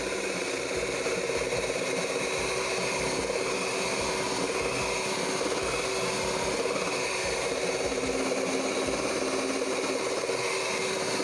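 Electric hand mixer running steadily at a constant speed, its beaters whipping cake batter in a metal bowl.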